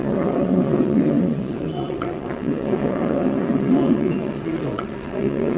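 Indistinct voices murmuring in the background, with a few faint short clicks.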